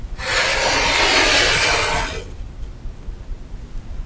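Rotary cutter blade rolling through layers of cotton fabric along a quilting ruler's edge on a cutting mat: one steady rasping stroke lasting about two seconds.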